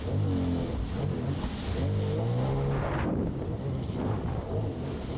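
Sea-Doo Spark Trixx personal watercraft running through small waves, its engine pitch rising and falling with the throttle, climbing to a peak about two and a half seconds in and then dropping, over a steady hiss of water spray.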